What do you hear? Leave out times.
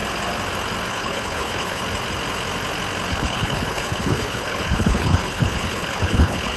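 Lifted Ford Excursion's engine idling steadily.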